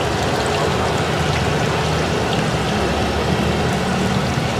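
Tahu aci, tofu coated in tapioca batter, deep-frying in hot oil: a steady crackling sizzle, with a low steady hum underneath.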